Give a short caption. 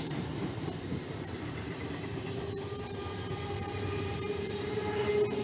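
A 12-car EMU local train running past at speed: a steady rumble of steel wheels on rail, with a few sharp clicks over rail joints and a thin steady whine underneath.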